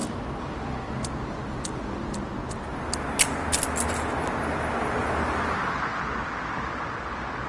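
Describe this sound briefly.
Steady low background hum like distant city traffic.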